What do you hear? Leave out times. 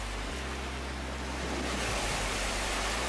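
Small Lake Superior waves washing up over a sand and pebble shore.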